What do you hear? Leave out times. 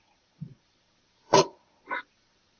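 Scattered knocks and clinks of dishes and utensils being handled while food is plated.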